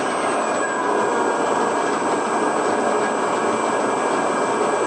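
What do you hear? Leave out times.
Grizzly milling machine's spindle and drive running steadily with a faint whine.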